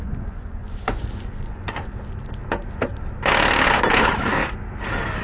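Cordless impact wrench hammering on a rear shock absorber's lower mounting bolt in a loud burst of under a second about three seconds in, then running again more softly near the end. A few light metal clicks from hand tools come before it.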